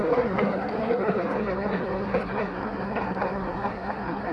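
Commuter train passenger coaches rolling past close by: a steady rumble of wheels on rail, with repeated clacks as the wheels cross rail joints.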